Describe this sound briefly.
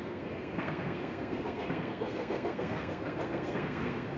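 Double-stack intermodal well cars of a freight train rolling past.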